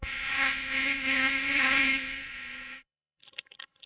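Mosquito in flight: a steady, high buzzing whine that wavers slightly, drops a little in pitch about two and a half seconds in and stops about a second later.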